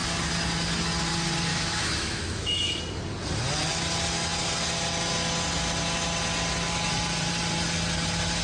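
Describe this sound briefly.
A motor running with a steady low hum.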